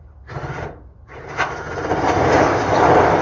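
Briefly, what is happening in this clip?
DeWalt cordless drill driving a shear attachment, cutting through corrugated galvanized tin.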